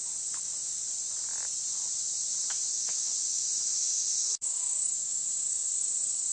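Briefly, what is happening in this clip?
Steady, high-pitched chorus of insects trilling in summer woodland.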